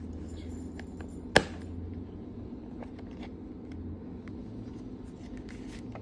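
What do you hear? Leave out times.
A translucent plastic pen box being handled and opened: light taps and rubbing.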